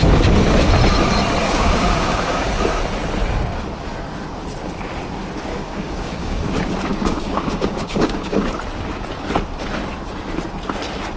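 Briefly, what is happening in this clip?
Mountain bike rolling fast down a dirt and rock trail: the bike rattles over the bumps, with tyre and rushing-air noise.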